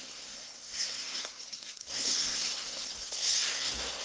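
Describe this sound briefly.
Dried wild pistachios rattling and rustling as they are swept and rolled by hand across metal trays, in repeated strokes.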